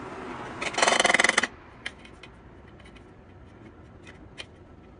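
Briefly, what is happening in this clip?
A spoon stirring and scraping chopped nuts in a stainless steel bowl, with four short, loud scrapes spread through the stretch.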